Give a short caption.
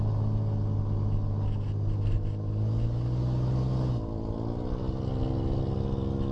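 Dune buggy engine running steadily under way, its revs falling and climbing again several times.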